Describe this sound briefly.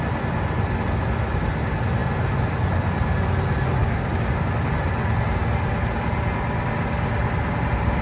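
Parked 2015 Freightliner 114SD vacuum truck running steadily: a loud, even mechanical noise with a constant whine over it.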